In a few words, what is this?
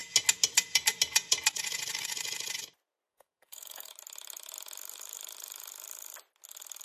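ratchet wrench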